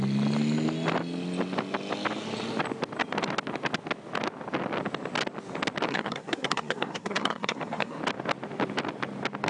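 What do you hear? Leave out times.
Street traffic and a vehicle engine heard from a moving motorbike, with heavy wind buffeting on the microphone.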